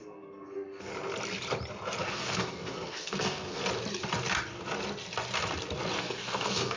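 Crab shells clattering and scraping against each other and a plastic basin as they are scrubbed by hand in water: rapid, irregular clicks and rattles.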